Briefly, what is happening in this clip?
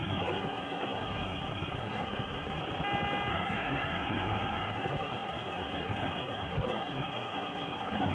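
Wind rumbling on the microphone over a boat engine running.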